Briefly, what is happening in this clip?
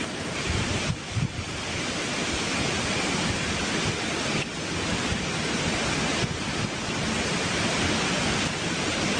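Wind rushing through tropical forest canopy: a steady roar of stirring leaves and branches that swells and eases a little.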